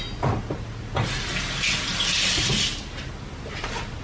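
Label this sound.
water tap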